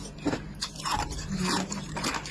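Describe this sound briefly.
A person chewing hard clear ice close to the microphone.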